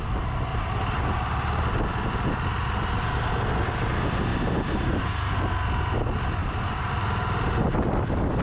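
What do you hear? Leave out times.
A vehicle running steadily, with heavy wind noise on the microphone.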